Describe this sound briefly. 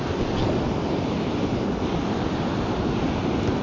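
Shallow ocean surf washing and breaking over sand in a steady rush.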